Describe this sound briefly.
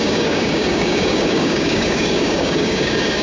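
Freight cars of a mixed freight train rolling past at close range, their steel wheels running on the rails in a steady, loud run.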